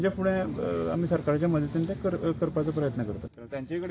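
A man speaking, with a steady hiss behind his voice that drops away about three and a half seconds in.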